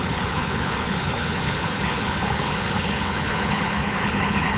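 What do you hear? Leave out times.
Claas Lexion combine harvester running while it cuts grain.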